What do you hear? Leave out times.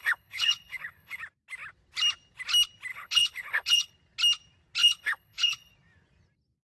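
Grey francolin calling.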